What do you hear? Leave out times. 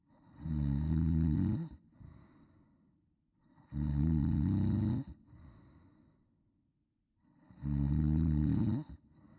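A person snoring deeply and regularly.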